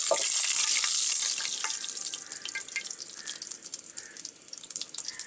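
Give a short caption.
Whole cumin seeds frying in hot oil in a non-stick frying pan, stirred with a silicone spatula.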